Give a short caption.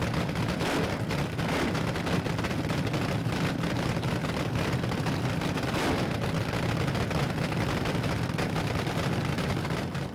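Nostalgia front-engine Top Fuel dragster engines cackling at idle: a loud, dense crackling rumble with scattered sharp pops.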